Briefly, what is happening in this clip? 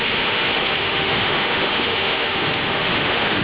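Heavy rain pouring down steadily in a thunderstorm downpour.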